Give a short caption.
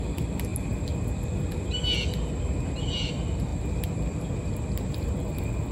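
Short bird chirps, five in all.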